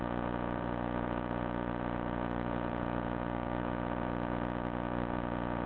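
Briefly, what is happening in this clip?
Steady electrical buzz on the FPV video link's audio: a constant hum made of many evenly spaced tones that never changes. The plane's motor is stopped, drawing only 0.3 A.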